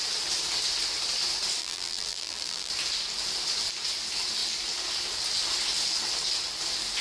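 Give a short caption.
Steady rain falling: an even hiss dotted with many small drop ticks.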